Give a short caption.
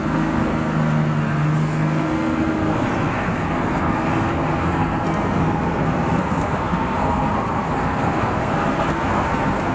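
A Ram 2500 heavy-duty pickup's engine and tyres under way on the road, a steady engine hum.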